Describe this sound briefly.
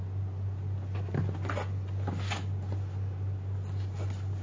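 A cardboard box being handled and turned over in the hand.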